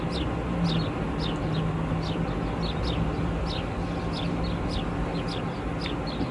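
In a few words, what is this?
parakeet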